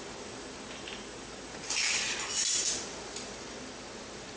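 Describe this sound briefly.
Metal measuring spoons on a ring clinking together as they are handled.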